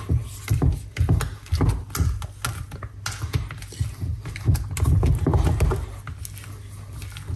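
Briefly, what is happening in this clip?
A utensil knocking and scraping against a mixing bowl in irregular clusters as thick fruit cake batter is stirred, folding food browning through it to darken the colour.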